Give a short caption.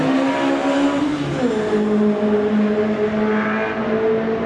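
Ford Falcon Sprint's V8 race engine running loud on track.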